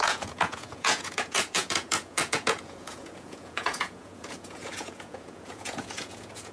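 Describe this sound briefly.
Stiff paper being handled and a page torn from a recipe booklet.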